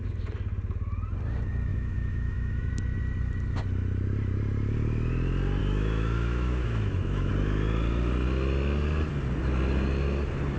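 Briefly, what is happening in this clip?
Triumph Bonneville's parallel-twin engine under way.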